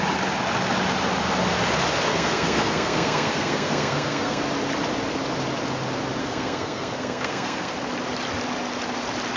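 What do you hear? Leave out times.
Outboard engines of center-console fishing boats running through an inlet, under the rush of wake and surf and wind on the microphone.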